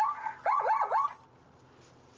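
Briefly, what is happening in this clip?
Plains zebra barking.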